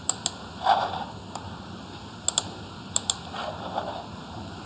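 Computer mouse clicking: a few sharp clicks, mostly in pairs, against near silence.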